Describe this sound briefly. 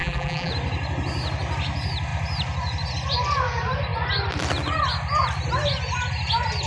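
A brood of baby chicks peeping constantly: many quick, high chirps overlapping without a break.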